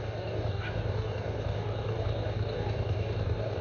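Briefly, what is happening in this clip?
Polaris Sportsman 850 XP ATV engine idling steadily.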